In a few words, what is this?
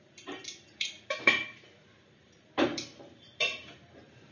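kitchen utensils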